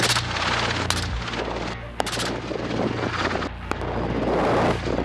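Steady helicopter rotor and engine drone, broken by several gunshots fired in quick groups.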